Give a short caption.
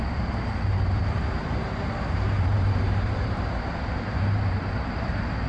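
Steady outdoor rumble of road traffic with uneven low swells and a faint steady high tone above it.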